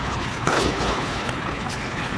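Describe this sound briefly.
Tennis balls struck by rackets in a doubles rally.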